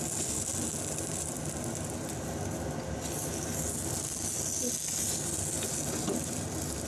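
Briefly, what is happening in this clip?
Beaten egg sizzling in an oiled rectangular tamagoyaki pan over a gas flame, a steady frying hiss that swells louder a few times. A few light clicks sound over it.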